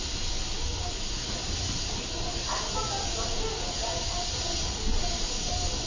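Cabin sound inside a Meitetsu 4000 series commuter train car: a steady hiss over a faint low rumble, with a slight swell about five seconds in.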